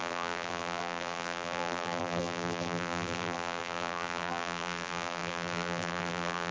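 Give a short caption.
Wind buffeting the microphone over the wash of open water.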